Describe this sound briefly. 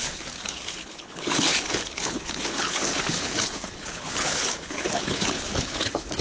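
Cardboard box and honeycomb kraft-paper packing wrap being pulled, torn and crumpled by hand.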